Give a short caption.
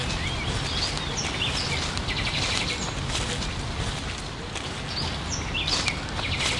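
Small birds chirping and calling over a steady outdoor rushing noise.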